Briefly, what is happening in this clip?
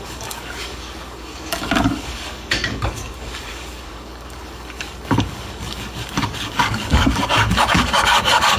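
Large kitchen knife sawing back and forth through a slab of raw bacon on a wooden cutting board. It comes in bursts of quick rasping strokes, with a few sharp knocks of the blade against the board.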